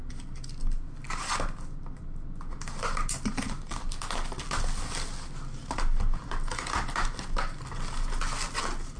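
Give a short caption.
Hockey card packs being torn open and handled by hand: irregular ripping and crinkling of the pack wrappers, with a few sharper rips standing out.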